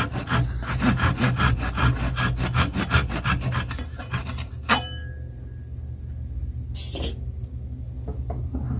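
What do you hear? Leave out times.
Japanese double-edged pull saw (Hachiemon ryoba) cutting a glued-in patch of wooden matchsticks flush with the wood in quick rasping strokes. It comes in two long spells of sawing with a short break between.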